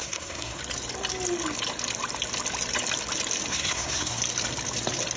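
Floured chicken pieces deep-frying in 350-degree oil in a stainless stockpot, the oil sizzling and crackling steadily.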